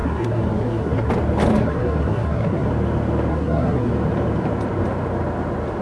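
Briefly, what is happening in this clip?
Road noise and engine hum inside a moving vehicle driving over bumpy roads, with scattered knocks and rattles from the bumps.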